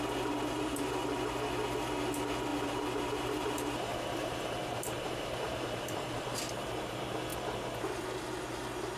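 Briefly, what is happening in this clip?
Metal lathe running with a steady motor hum.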